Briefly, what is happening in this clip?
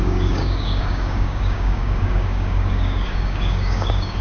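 Outdoor ambience.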